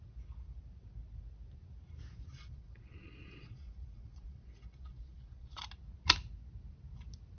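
Light metal clicks as a vintage Ronson PAL cigarette case-lighter is handled, with a short scrape in the middle. About two-thirds of the way through comes one sharp metallic snap as its top is thumbed down to strike and light the petrol lighter.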